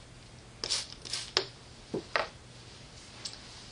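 A handful of short rustles and scrapes from a plastic soap bottle and a washcloth being handled as soap is put onto the cloth, bunched in the first half.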